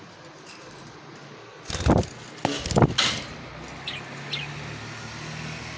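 Loud rumbling thumps and rustles for about a second and a half, starting about two seconds in, then two short high chirps from pet budgerigars a little after four seconds.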